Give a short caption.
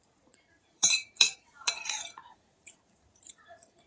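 Metal spoon clinking against a stainless steel plate in about four bursts of quick strikes, some leaving a brief metallic ring.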